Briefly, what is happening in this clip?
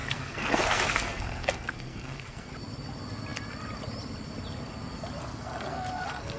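Pond water splashing in several loud bursts as a wading person slaps and sweeps the surface with her arms.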